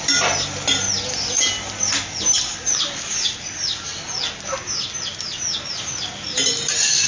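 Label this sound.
rooster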